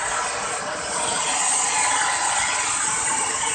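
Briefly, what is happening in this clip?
Oxy-acetylene gas torch hissing steadily.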